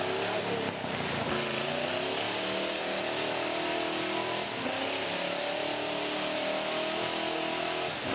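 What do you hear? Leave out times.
Small pickup truck's engine revving hard as it churns through a mud hole with its wheels spinning.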